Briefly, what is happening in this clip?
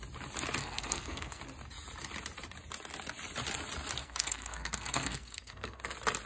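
Paper inserts and a plastic poly mailer bag being handled, crinkling and rustling with many small crackles.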